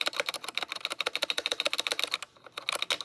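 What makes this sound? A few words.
keyboard spacebar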